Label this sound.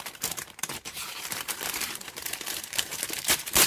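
plastic bag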